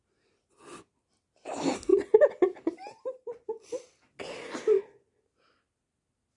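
A person laughing in a run of short, quick pitched pulses, with a sharp breath before it and a breathy exhale just after.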